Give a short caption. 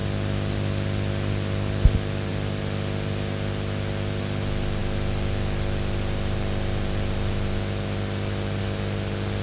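Steady electrical mains hum with hiss and no programme sound.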